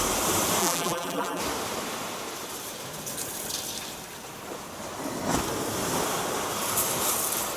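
Surf breaking and washing up a shingle beach, swelling twice, with wind buffeting the microphone.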